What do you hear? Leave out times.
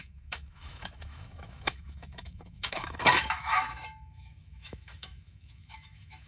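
Bolts being undone with a hex key and the skid plate being taken off: small metallic clicks and ticks.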